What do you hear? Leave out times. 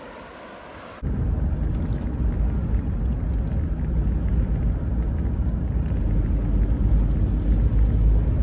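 Shallow river water running over rocks, faint and brief.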